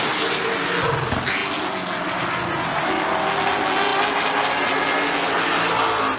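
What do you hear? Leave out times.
Race car engines running on a short oval track, several at once. Their pitch rises and falls as the cars go by and round the turns.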